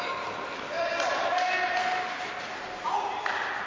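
Voices calling out, including one long held call, while an ice stock is thrown: a knock as the stock lands on the ice and a few sharp knocks besides, in a large hall.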